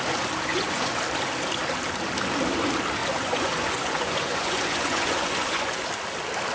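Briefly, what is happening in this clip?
Shallow river rushing steadily over a stony riffle, an even hiss of flowing water.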